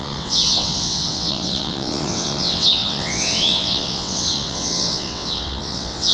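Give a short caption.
Many small birds chirping busily in quick, short notes over a steady background hum.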